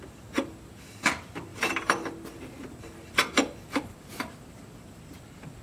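Irregular sharp metallic clinks and clicks of a large wrench working on the transfer case switch as it is unscrewed.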